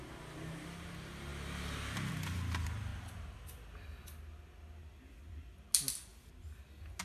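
Plastic CD and cassette cases handled on a table, giving a few sharp clicks, the loudest about five and a half seconds in. Under them, a low rumble swells and fades over the first half.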